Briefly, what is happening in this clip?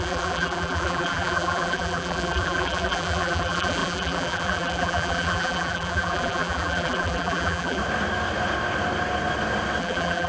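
Forage harvester and tractors running under load while chopping maize.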